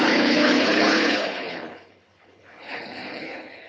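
A 1940s school bus's engine running as the bus pulls away, its note steady and then dying away quickly about one and a half seconds in. A fainter, shorter sound follows a second or so later.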